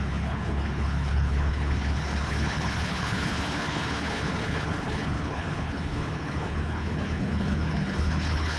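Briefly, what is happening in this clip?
Passenger train pulling out of the platform and passing close.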